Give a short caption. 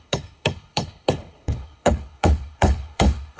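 Hammering a corrugated ondulin roofing sheet onto a log wall.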